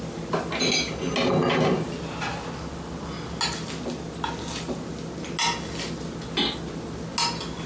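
A metal serving spoon scooping casserole out of a baking dish onto a plate: a soft scrape near the start, then four sharp clinks of the spoon against the dish and plate about a second apart.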